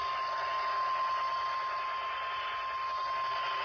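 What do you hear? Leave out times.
NOAA Weather Radio warning alarm tone (1050 Hz).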